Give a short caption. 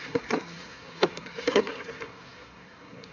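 Wooden beehive boxes and frames being handled.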